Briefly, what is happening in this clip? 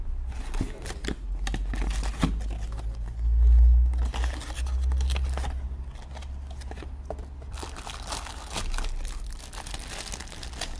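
Hands unpacking a cardboard phone box and its plastic packaging: irregular rustling, scraping and crinkling of cardboard and plastic.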